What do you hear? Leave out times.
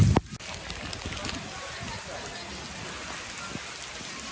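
Heavy rain pouring down onto pavement, a steady hiss.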